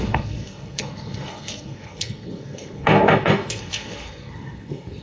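Kitchen utensils and containers clinking and knocking: a few light clicks, then a quick cluster of sharper clatters about two and a half seconds in.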